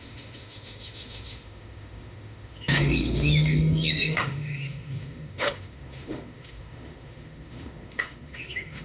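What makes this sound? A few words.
pasta stirring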